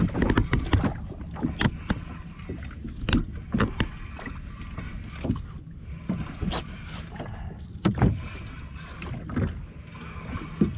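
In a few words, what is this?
boat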